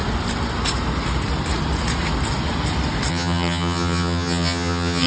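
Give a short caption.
Steady road traffic: the low rumble of passing cars.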